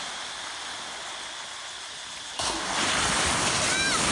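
Small waves breaking on a sandy beach: a steady surf hiss, then about two and a half seconds in a wave breaks and rushes up the sand, much louder, easing off near the end. A child gives a brief high call near the end.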